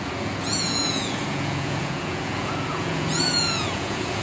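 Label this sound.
kitten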